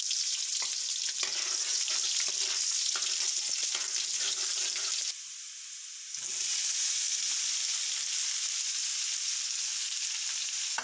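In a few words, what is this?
frying food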